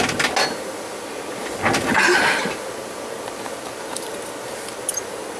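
A single sharp knock about half a second in, then a short laugh, and a few faint clicks near the end.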